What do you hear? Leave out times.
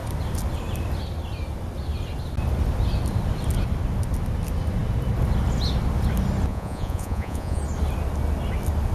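Gray squirrel chewing food close to the microphone, a steady run of small clicks and crunches, over a low rumble of wind on the microphone.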